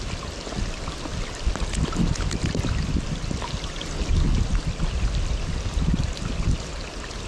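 Steady flowing and trickling of stream water, with a few sharp clicks about one and a half to two and a half seconds in.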